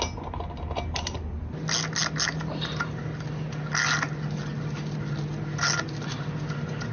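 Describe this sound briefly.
Hand socket ratchet clicking as it runs down the rear sprocket bolts on a motorcycle wheel: short scattered runs of clicks.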